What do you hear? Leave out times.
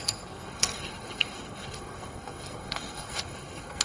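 A few light metallic clinks and knocks as a custom welded thermostat housing is handled and fitted by hand against a Saab B204 engine block, the loudest cluster.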